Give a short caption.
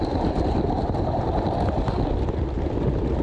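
LEGO train running on plastic track, its wheels and motor making a steady rumble and rattle, heard close up from a camera riding on the train, with a faint high whine throughout.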